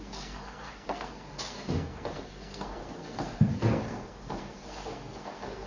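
Irregular footsteps, knocks and shuffling as people move about a meeting room, with a few brief murmured voices.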